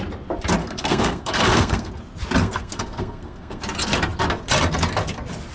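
Rough scraping and shuffling of a heavy slab cover being slid and settled over a stone fire pit, in irregular bursts.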